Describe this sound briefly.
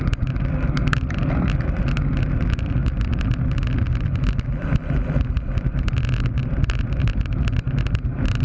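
Road bicycle ridden fast on asphalt: wind buffeting the bike-mounted camera's microphone over tyre noise, a steady loud low rumble with scattered small clicks and rattles.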